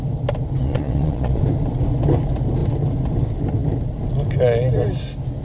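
Steady low rumble of a car driving slowly, heard from inside the cabin, with a few light clicks. A short voice sound comes near the end.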